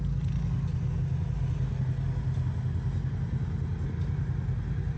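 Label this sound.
vehicle engine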